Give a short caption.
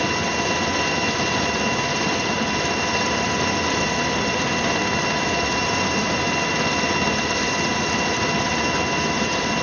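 Helicopter turbine and rotor noise: a steady, unchanging rush with a constant high whine over it.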